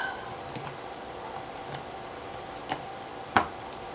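Several light, separate clicks and taps of a small hand tool working against a thin metal backlight reflector and LED strip. The sharpest click comes about three and a half seconds in.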